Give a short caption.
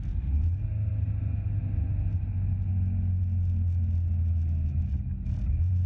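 Motorcycle engine running steadily under way at track speed, a loud low drone that shifts in pitch a few times with throttle, mixed with wind noise on the bike-mounted microphone.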